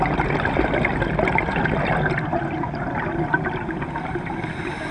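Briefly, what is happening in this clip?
Scuba diver breathing through a regulator, heard underwater.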